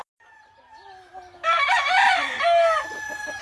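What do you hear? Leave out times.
Gamefowl roosters crowing.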